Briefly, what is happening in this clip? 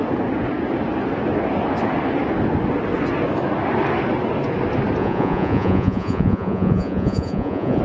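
Steady rushing noise of vapor venting around an RS-25 rocket engine on its test stand before ignition.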